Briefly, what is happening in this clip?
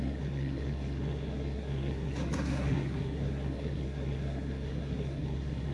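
Steady engine hum from a parked refrigerated delivery truck, running evenly without change.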